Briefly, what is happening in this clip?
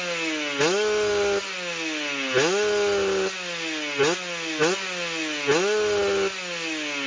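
Kawasaki Ninja RR two-stroke single-cylinder engine on a reamed PWK 30 carburettor with open filter, being revved in quick throttle blips, the revs rising and dropping back each time.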